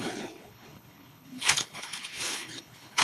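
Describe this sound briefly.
Pen and paper being handled on a desk: a brief rustle.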